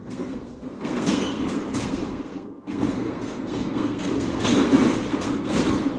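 Rubbing and rustling handling noise in uneven swells, dipping briefly about two and a half seconds in.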